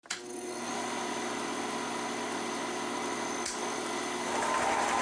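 Cinema film projector running with a steady mechanical whir and constant hum, with a single click about two-thirds of the way through. Near the end a cinema crowd starts cheering and whistling as the film begins.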